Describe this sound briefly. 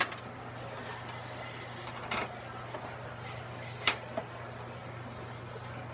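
Steady low hum of a True prep cooler's refrigeration unit running, compressor and condenser fan on, with a handful of sharp metal clicks and knocks as the last panel screws are fitted.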